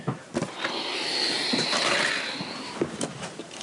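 Soft rustling and scraping as a small toy train is handled and moved about against fabric, with a few light clicks and one sharper click about two seconds in.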